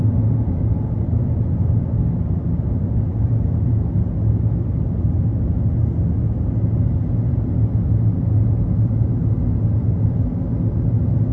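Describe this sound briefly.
Steady cabin noise inside an Airbus A380's upper deck in flight: a deep, even drone of engines and airflow with a faint steady whine above it.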